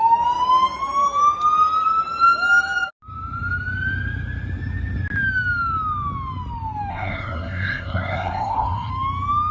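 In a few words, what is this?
ambulance siren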